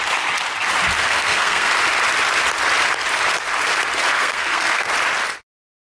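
Audience applauding: a dense, steady patter of many hands clapping that cuts off suddenly about five and a half seconds in.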